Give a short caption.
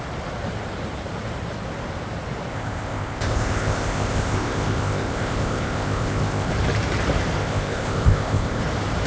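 Steady rush of a forest stream and waterfall that gets louder in steps.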